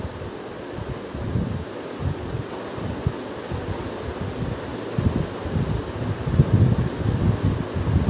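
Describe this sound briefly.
Low, uneven rumble of moving air buffeting the microphone, rising and falling in gusts, with a steady fan-like hum beneath it.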